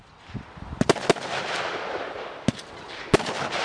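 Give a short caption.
Zeus Fireworks Cosmic Rain barrage cake firing.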